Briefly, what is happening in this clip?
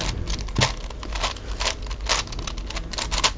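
A V-Cube 7x7x7 puzzle cube being turned by hand: a dense, irregular run of plastic clicks and clacks as its layers are twisted one after another in quick succession.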